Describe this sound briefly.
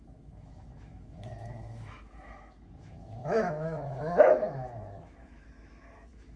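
Two dogs play-growling during a tug of war over a stuffed toy.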